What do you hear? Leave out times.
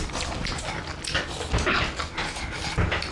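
Close-miked chewing and lip-smacking of people eating meat curry and rice with their hands: a steady run of wet clicks and smacks.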